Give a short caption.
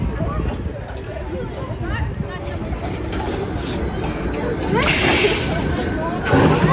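Vekoma steel roller coaster trains running on the track.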